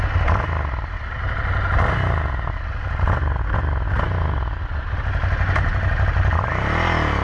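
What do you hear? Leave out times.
Ducati Scrambler 800's air-cooled L-twin through a Termignoni exhaust, heard from onboard while riding. The engine pulls up through the revs, holds a steady cruise.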